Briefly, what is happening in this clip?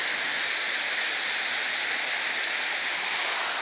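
Steady rushing of a tall, thin waterfall, about 15 to 20 metres high, pouring down a rock face onto the stones at its foot.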